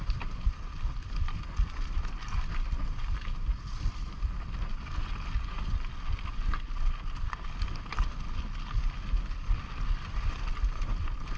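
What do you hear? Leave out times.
Mountain bike ridden along a dirt trail: a steady low rumble of wind and ride vibration on the microphone, with a steady high hum and scattered small rattles and clicks from the bike over the trail surface.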